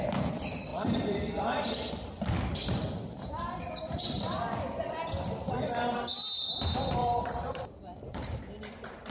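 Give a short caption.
A basketball bouncing on a hardwood gym floor as it is dribbled during a game. Voices from players and spectators echo in the hall.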